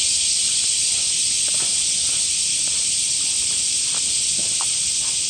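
Steady high-pitched droning hiss of insects in the trees, unchanging throughout, with a few faint scattered ticks.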